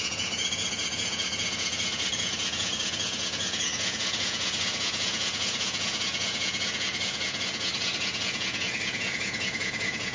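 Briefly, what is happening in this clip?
Powertrac ALT 4000 tractor's diesel engine running steadily with its exhaust outlet sealed in plastic and a cap. Exhaust gas forcing its way out past the wrap makes a high, wavering squeal over the engine.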